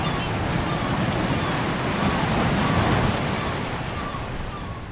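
Ocean surf washing onto a beach: a steady, even rush of waves that eases off over the last second.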